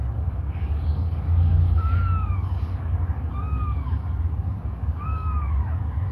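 Very young kittens mewing: a few faint cries about a second in, then three clear thin mews, each rising then falling, about a second and a half apart. These are the cries of hungry kittens trying to nurse.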